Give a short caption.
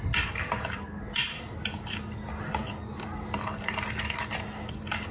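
Metal teaspoon clinking and scraping against a ceramic plate while dry ground spice powders are stirred together, with irregular light taps and a few sharper clinks.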